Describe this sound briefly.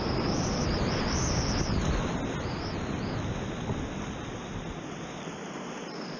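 Whitewater creek rapids rushing close to the microphone of a camera on a kayak: a steady, loud roar of churning water.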